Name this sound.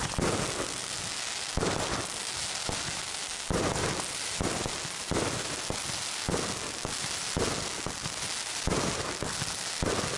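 firework cake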